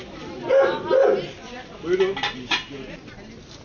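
A dog barks twice in quick succession, about a second in; these are the loudest sounds, followed by fainter, shorter sounds.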